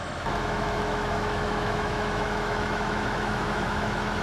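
Military vehicle's engine idling with a steady hum that steps up in level a little under half a second in.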